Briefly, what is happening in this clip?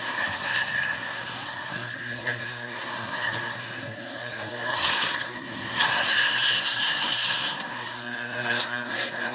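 Corded electric pet clippers buzzing steadily as they shave through a small dog's matted, knotted coat.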